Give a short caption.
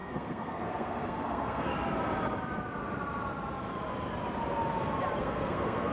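Vienna U-Bahn U6 metro train pulling in along the platform: loud running and wheel noise with a whine that falls steadily in pitch as the train slows.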